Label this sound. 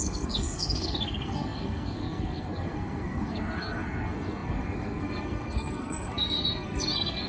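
bird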